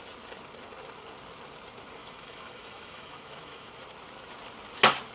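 Onions cooking in a cast-iron Dutch oven over high heat, a steady soft sizzle and bubble, with one sharp knock about four and a half seconds in.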